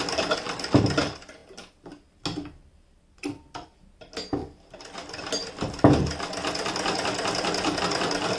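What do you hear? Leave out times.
A Jones Model D-68 hand-crank sewing machine stitching, its needle mechanism ticking rapidly as the handwheel is cranked.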